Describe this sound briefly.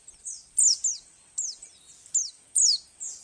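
Female white-eye (pleci) in breeding condition calling.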